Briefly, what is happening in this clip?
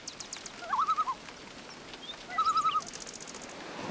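Several birds calling and chirping.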